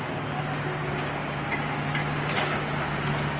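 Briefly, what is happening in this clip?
Street traffic with a steady low drone from an idling truck engine, and voices of people walking by.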